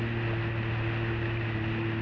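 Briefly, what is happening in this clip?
Sea-Doo Fish Pro jet ski running underway at steady speed.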